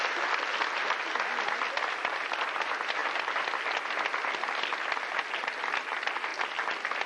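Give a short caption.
Audience applauding.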